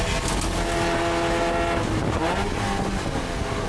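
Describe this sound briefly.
Spec Miata's Mazda four-cylinder engine heard from inside the cockpit at racing pace.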